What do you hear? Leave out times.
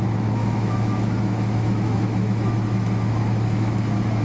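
Cabin noise inside a Boeing 777-300ER taxiing after landing: the GE90 engines at taxi idle give a steady low hum under an even rushing wash of noise.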